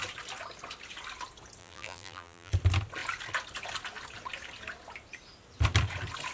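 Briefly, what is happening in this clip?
Water sloshing and splashing in a large aluminium basin as cut bamboo shoots are washed by hand.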